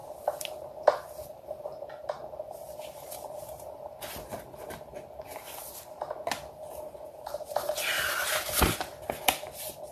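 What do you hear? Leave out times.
Paper and thin plastic being handled: the crinkle and rustle of kit instruction sheets and a plastic decal sleeve, with small taps and clicks.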